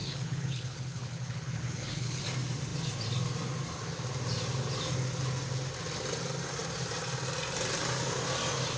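A steady low hum, like a running motor, with a few faint short ticks.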